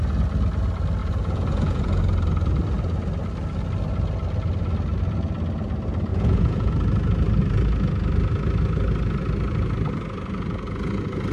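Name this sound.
boat engine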